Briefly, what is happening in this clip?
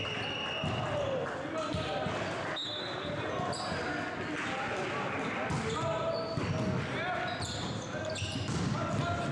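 Indoor volleyball rally in a large gym hall: players' voices calling and shouting with the hall's echo, sharp ball hits, and short high squeaks of sneakers on the hardwood court.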